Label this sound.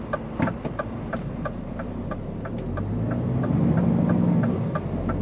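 truck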